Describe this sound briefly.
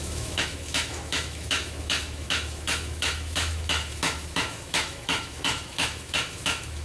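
Hammer striking a flat steel chisel driven into the stator slots of a burnt-out three-phase motor, cutting out the old copper winding.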